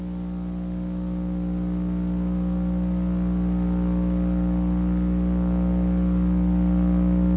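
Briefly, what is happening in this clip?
Steady electrical mains hum at one fixed pitch, with its overtones, slowly growing louder.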